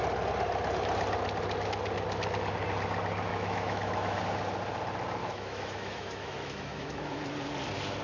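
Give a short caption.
A boat's engine running steadily with a fast, even chug.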